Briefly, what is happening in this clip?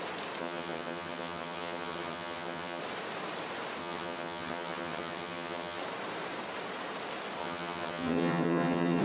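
Heavy rain falling steadily on forest trees.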